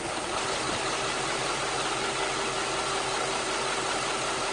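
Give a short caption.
Supercharged 5.4-litre V8 of a Mercedes-Benz E55 AMG (W211) idling roughly at about 640 rpm.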